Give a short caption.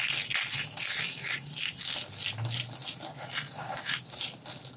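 Dried, starch-coated soap shavings and curls being crushed and crumbled between the hands: a run of irregular dry crunches and crackles.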